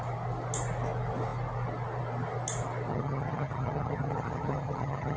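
Two sharp clicks about two seconds apart: a nail clipper snipping through a puppy's claws. A steady low hum sits underneath.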